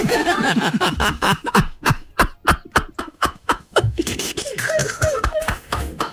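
Hearty laughter: a run of short breathy pulses about five a second, loosening into scattered chuckles in the second half.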